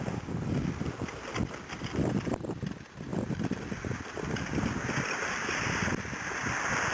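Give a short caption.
Continuous rumbling noise of a four-wheeled dog-training cart rolling along a dirt trail behind a team of running huskies, mixed with wind buffeting the microphone.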